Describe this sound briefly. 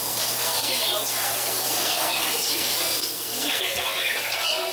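Spectators talking in the background in broken, overlapping snatches, over a steady low hum.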